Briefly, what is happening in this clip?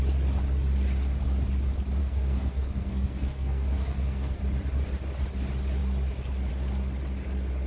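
Motorboat engine running steadily under way, a low even drone with a hiss of wind and water over it.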